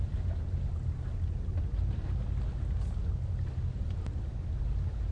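Steady low rumble of wind buffeting the microphone, with a couple of faint ticks.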